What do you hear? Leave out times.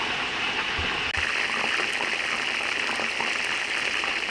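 Chicken pieces deep-frying in oil in a large pot.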